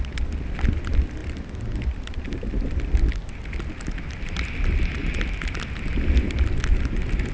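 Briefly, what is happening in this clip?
Snowboard sliding over fresh snow: a steady scraping hiss with many small crackles, and wind rumbling on the microphone.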